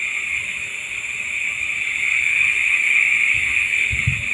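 Night insects such as crickets buzzing in a steady, even high-pitched drone, with a short low thump about three and a half seconds in.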